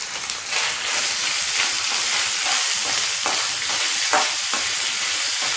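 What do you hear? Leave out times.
Coconut pieces, dried red chillies, garlic and curry leaves sizzling in a little groundnut oil in a kadai while being roasted and stirred with a spatula.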